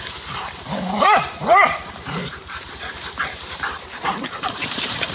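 Dog giving two short, high-pitched yelps about half a second apart during rough play with other dogs, followed near the end by a rising hiss.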